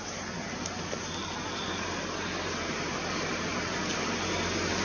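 Steady engine drone that grows slowly louder.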